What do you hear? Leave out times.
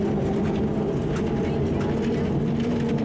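Ikarus 260.50 city bus's diesel engine running as the bus drives, heard from inside the cabin.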